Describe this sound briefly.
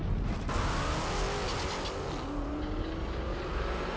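Dodge Challenger SRT Demon's supercharged 6.2-litre HEMI V8 launching and accelerating hard.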